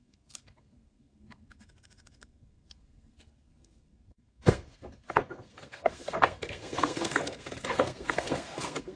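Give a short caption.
A couple of light clicks in near quiet.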